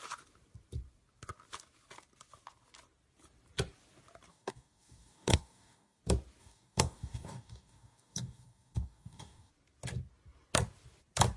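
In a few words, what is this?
slime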